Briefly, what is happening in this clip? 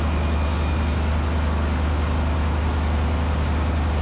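Wood-Mizer LT50 band sawmill cutting through a log: the mill's engine running steadily under load with a dense hiss of the band blade and sawdust.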